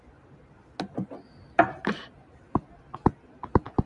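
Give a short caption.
Stylus tapping and clicking on a tablet screen while numbers are handwritten.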